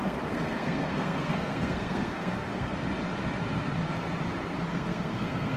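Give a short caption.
Passenger carriages of a steam-hauled train rolling past.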